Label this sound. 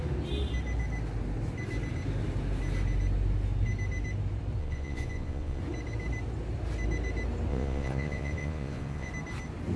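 car warning chime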